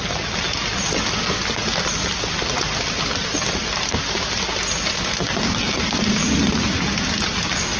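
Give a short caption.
Drops of water falling on wet leaves: irregular light ticks over a soft hiss, a few drops louder than the rest.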